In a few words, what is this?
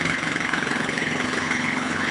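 motorcycle engine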